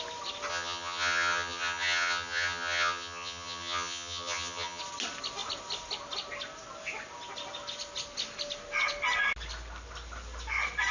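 Chickens clucking, with a rooster crowing, and a single sharp click about four and a half seconds in.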